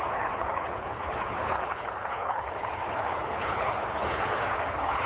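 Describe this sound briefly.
Loud, steady jet noise from a Boeing 737 airliner's engines as it lands and rolls out on the runway.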